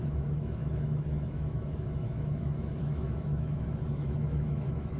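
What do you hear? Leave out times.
A steady low mechanical hum at one constant pitch.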